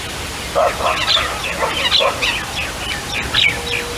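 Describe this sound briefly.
Several birds calling at once: a run of short, quick chirps and squawks that overlap, many sliding down in pitch.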